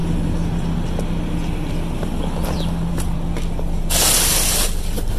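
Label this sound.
plastic bags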